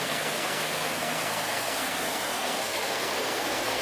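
A steady rushing hiss, even and unbroken, with a vehicle engine humming low beneath it.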